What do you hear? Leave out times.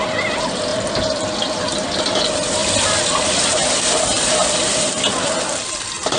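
An egg frying in hot oil in a wok, sizzling steadily, while a metal ladle stirs and scrapes it against the pan.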